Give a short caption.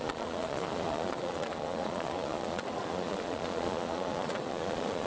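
Heavy downpour of large raindrops, a dense steady rush of rain.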